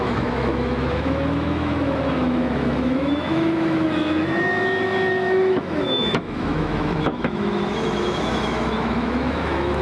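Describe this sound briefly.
Liebherr L566 wheel loader's diesel engine running under heavy load, its pitch rising and falling repeatedly as the bucket is driven into a soil pile, filled and lifted.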